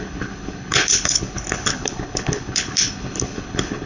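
Thin wax candle burning tipped over a bowl of water, its flame crackling with faint, irregular sharp pops, a cluster of them about a second in.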